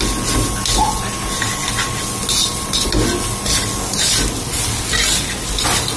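A spatula scraping and stirring in a wok, tossing prawns through dry fried cereal crumbs. The scrapes are faint and irregular, coming every half second or so.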